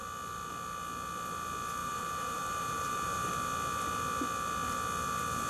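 Honey bees buzzing in a steady, many-toned drone around an opened hive, slowly growing louder, with a soft knock about four seconds in.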